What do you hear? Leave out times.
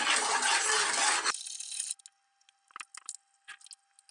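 Slotted steel spoon stirring and scraping in a steel kadhai as sugar is mixed into boiled milk.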